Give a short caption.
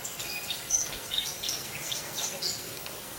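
Birds chirping: many short, high chirps scattered through, over a steady low background noise.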